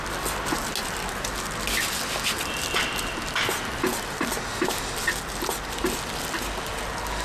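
Light clicks and knocks, irregularly spaced at about one to three a second, over a faint steady low hum.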